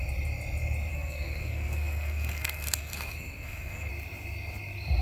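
A steady, high-pitched chorus of night insects, with a low rumble of wind or handling noise on the microphone underneath. A few faint clicks come about three seconds in.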